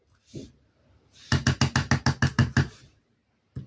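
Wooden-backed rubber stamp tapped rapidly against the ink pad or paper, a run of about a dozen quick knocks, roughly eight a second, lasting about a second and a half, followed by a single click near the end.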